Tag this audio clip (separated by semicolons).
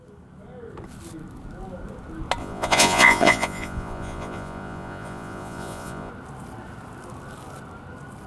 ambient; crash; foley; outdoor; window